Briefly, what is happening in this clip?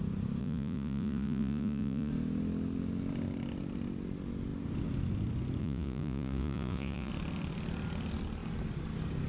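Honda Beat scooter's small single-cylinder engine running as the scooter rides through traffic. Its pitch falls and rises a couple of times as it slows and speeds up, over steady road and wind noise.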